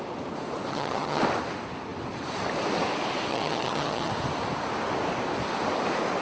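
Ocean surf: waves washing in a steady rushing noise that swells briefly about one and a half seconds in.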